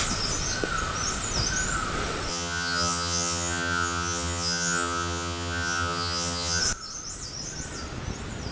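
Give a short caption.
Birds singing at dawn.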